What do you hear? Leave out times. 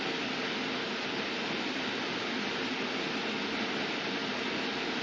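Cooling fan of a 12 kW EV charger running steadily while the charger ramps up its output under load toward 30 amps. It is an even rush of air with a faint steady hum.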